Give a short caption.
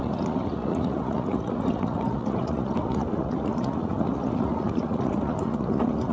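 GE dishwasher running mid-cycle: water spraying and sloshing inside the tub, steady, over a constant low hum.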